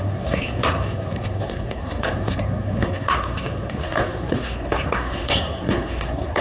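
Sharp pops of pickleball paddles striking the plastic ball in a fast rally, about ten in all at uneven intervals of half a second to a second. The loudest comes about two and a half seconds in.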